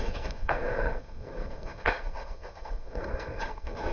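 Ballpoint pen scratching across a sheet of drawing paper as a line is drawn, with a couple of short sharp clicks near the start and about two seconds in.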